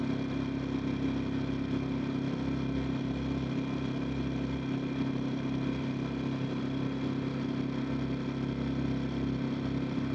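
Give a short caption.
Boat engine running steadily at low speed, a constant even hum with no change in pitch.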